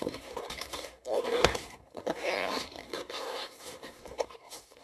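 Pokémon card box being torn and pried open by hand: an uneven run of short rasping tears and scrapes of its wrapping and cardboard, the box resisting.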